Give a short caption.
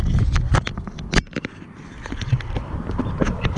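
Mountain bike rolling over rough ground: a steady low tyre rumble with many sharp rattling clicks from the bike.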